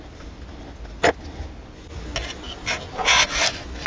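Small piece of pallet wood being handled and worked off a drill bit by hand: wood rubbing and scraping, with one sharp knock about a second in and a run of louder scrapes in the second half. The drill is not running.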